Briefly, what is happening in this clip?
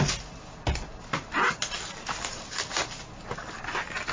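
Foil trading-card pack wrappers crinkling and tearing open, with cardboard boxes and cards handled on a table.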